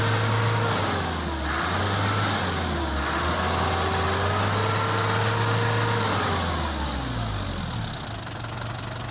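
Isuzu Elf truck's diesel engine held at raised revs, dipping twice briefly, then let down to a steady idle about seven seconds in.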